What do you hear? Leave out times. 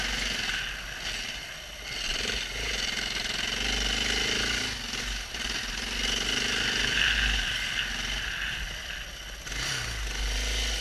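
KTM 690 Enduro R's single-cylinder engine running as the bike is ridden along a dirt trail, the throttle rising and falling.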